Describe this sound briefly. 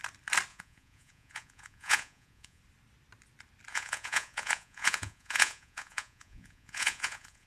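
A 3x3 speedcube being turned fast by hand: runs of rapid plastic clicking and clacking as the layers snap round, broken by short pauses between sequences.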